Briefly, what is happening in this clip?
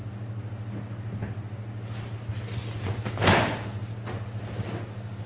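Steady low hum.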